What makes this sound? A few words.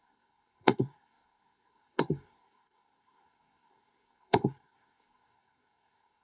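computer click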